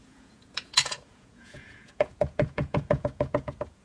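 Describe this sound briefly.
A rubber stamp and ink pad being tapped together while inking the stamp: a couple of single knocks.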